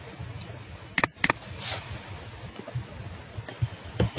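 A few keystrokes on a computer keyboard: two sharp clicks about a quarter second apart a little over a second in, then a softer tap and a few faint ticks.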